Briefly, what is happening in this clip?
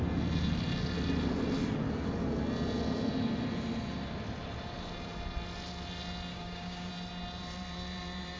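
Radio-controlled nitro airboat's small glow-fuel engine and air propeller running steadily, a continuous high buzzing drone.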